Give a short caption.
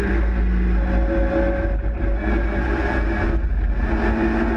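Spridget (Austin-Healey Sprite/MG Midget) race car's four-cylinder engine running hard, heard from on board over steady wind rush in the open cockpit.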